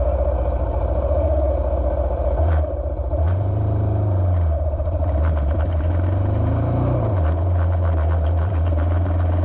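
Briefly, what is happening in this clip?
Single-cylinder racing motorcycle engine idling steadily.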